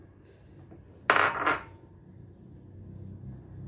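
One short, ringing clink about a second and a quarter in, from a glass measuring bowl knocking against a stainless-steel mesh sieve as flour is tipped in for sifting.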